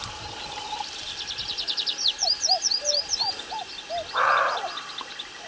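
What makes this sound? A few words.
roe deer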